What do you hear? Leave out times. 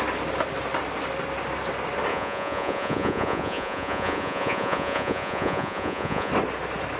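Sport-fishing boat's engine running under a steady rush of wind and water, with a faint whine that comes and goes.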